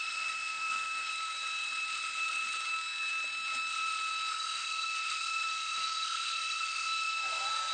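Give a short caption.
Small DC gear motors driving a cardboard model's conveyor belts, running with a steady high whine.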